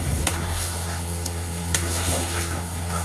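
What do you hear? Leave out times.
Mutton kasa frying in a small wok, sizzling steadily while a metal ladle stirs and scrapes it, with several sharp clinks of the ladle against the pan. A steady low hum runs underneath.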